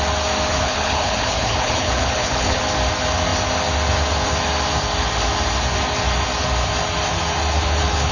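Arena crowd cheering after a home goal: a dense, steady roar with sustained steady tones held underneath it throughout.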